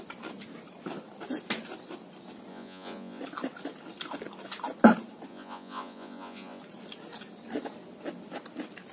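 Close-up eating sounds: chewing and mouth smacks with scattered clicks of forks and spoons on plates and bowls. The loudest is a single sharp knock about four and a half seconds in.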